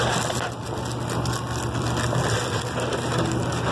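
Plastic wrapping crinkling and rustling as wrapped sculpture parts are handled in a styrofoam packing tray, with many small clicks and a sharper tap about half a second in.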